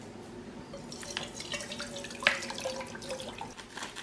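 Water trickling and dripping while things are handled. Small clicks run throughout, with one sharper click about halfway through.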